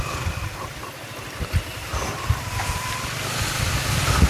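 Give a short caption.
Motorcycle engine running at low speed, with wind rumbling on the microphone.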